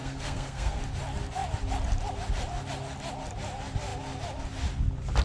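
Baitcasting reel being cranked to retrieve a cast lure, its gears giving a quick, even ticking rasp. A single sharp knock comes near the end.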